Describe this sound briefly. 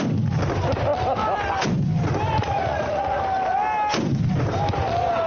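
A Bolognese-style batteria of ground firecrackers going off in a continuous, loud crackling chain.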